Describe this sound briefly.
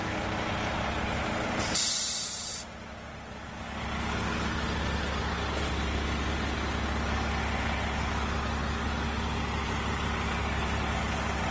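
Heavy truck's diesel engine running steadily.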